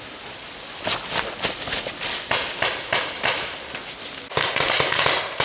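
Paintball markers firing: a string of sharp pops, then a faster run of them near the end.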